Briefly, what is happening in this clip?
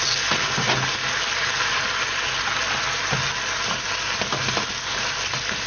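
White wine sizzling in a hot frying pan of sautéed mushrooms and butter-flour roux as it reduces to cook off its alcohol.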